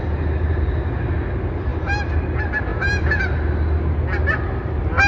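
Birds calling: a series of short, pitched calls in quick groups, starting about one and a half seconds in, over a steady low background rumble.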